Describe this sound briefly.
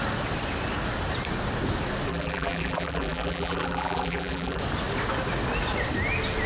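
Outdoor ambience in green woodland.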